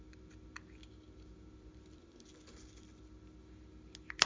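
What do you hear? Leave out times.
Small plastic slime and glitter containers being handled and opened: scattered clicks, taps and short rattles.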